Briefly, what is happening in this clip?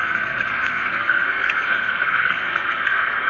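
Steady rushing noise of a mountain bike running downhill on asphalt: tyre hum and wind over the camera, with a few faint ticks.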